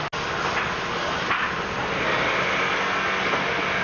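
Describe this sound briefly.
Steady background din of a busy meat market: an even wash of indistinct noise with a faint steady hum.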